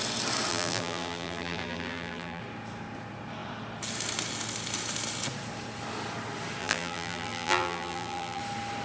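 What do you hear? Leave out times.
Arc welding on steel pipe.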